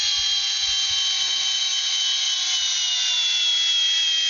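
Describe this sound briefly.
Flex 24V hammer drill in low gear and drill mode, driving a long screw into a wooden post. Its motor whine slowly falls in pitch as the load builds.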